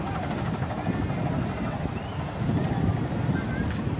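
Wind rumbling and buffeting on the microphone, with a few faint distant voices or calls above it.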